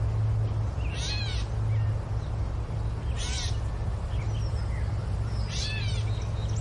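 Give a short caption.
Wildlife ambience.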